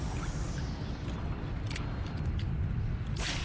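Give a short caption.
Wind rumbling steadily on the microphone.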